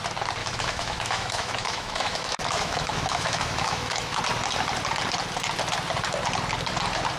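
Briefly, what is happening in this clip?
Horses' hooves clip-clopping, many uneven, overlapping strikes from the horses bringing the ambassador's carriage.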